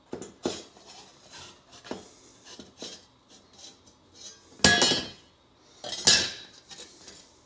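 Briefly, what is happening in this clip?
Thin 14-gauge plasma-cut steel plate pieces of a slot-together flat-pack Christmas tree clinking and scraping against each other as they are pulled apart and handled.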